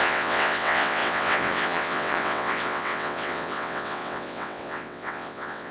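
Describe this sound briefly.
Audience applauding steadily.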